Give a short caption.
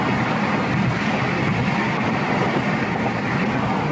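Steady, loud rumble of engine and road noise inside a moving vehicle's cabin, with no distinct impacts.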